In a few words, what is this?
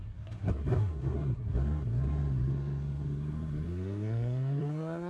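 motorcycle engine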